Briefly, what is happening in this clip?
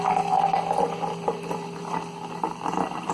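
Drip coffee maker brewing.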